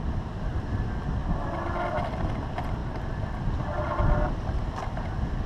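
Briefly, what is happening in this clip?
Wind buffeting a handlebar-mounted action-camera microphone on a moving bicycle, with a steady low rumble of tyres on a dirt path.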